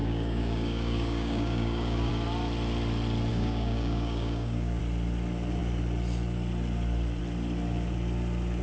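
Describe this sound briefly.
Boat motor running steadily at trolling speed: a low, even hum with a fixed pitch.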